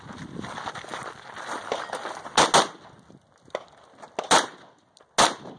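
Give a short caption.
Gunfire in a practical-shooting stage: quick strings and pairs of shots, several clusters separated by short pauses.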